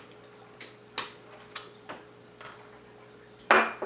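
Light ticks and scratches of a pointed tool picking at the rubber screw covers in a laptop's plastic screen bezel, about one every half second. A louder clatter comes near the end.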